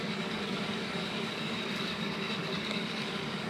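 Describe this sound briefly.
Pellet grill running: a steady fan hum with a few faint ticks over it.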